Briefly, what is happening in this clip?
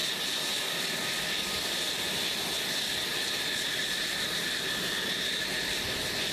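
F-16C Fighting Falcon's jet engine running at idle close by during hot-pit refuelling: a loud, steady, high-pitched whine.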